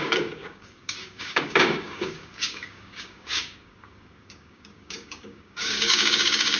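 A few knocks and clinks as metal rules and a square are handled on the router bed. Then, about five and a half seconds in, a cordless impact screwdriver runs for about a second and a half, hammering rapidly as it tightens the screws on the CNC router's gantry plate after squaring.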